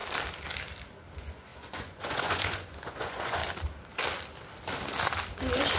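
Plastic snack packets crinkling and rustling as they are rummaged through in a cardboard box, in irregular bursts that are loudest about halfway through and near the end.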